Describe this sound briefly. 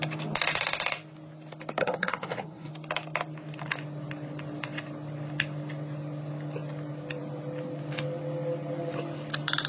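Hand screwdriver turning the screws of a small steel door hinge: scattered light metallic clicks and scrapes of the tip in the screw heads.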